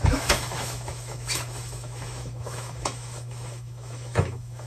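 Bedding being handled while a bed is made: soft rustling of sheets with a few short light knocks, over a steady low hum.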